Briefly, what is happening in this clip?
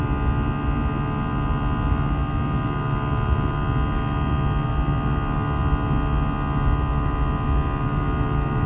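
Airbus A320's CFM56 turbofan engines under climb thrust, heard inside the cabin over the wing: a steady low rumble with many held whining tones layered above it.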